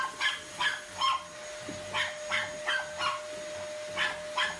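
A dog barking in quick runs of sharp barks, about three a second with short pauses between the runs, at a running upright vacuum cleaner whose motor gives a steady whine underneath.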